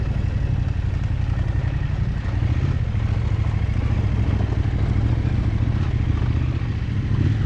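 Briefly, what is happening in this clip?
Off-road motorcycle engine running while riding a dirt track, heard from the rider's own bike, with the revs rising several times as it accelerates.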